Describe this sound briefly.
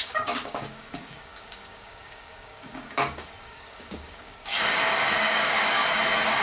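Welder running on the ATV's steering-column joint.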